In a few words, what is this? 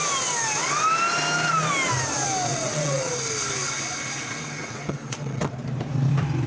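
power tool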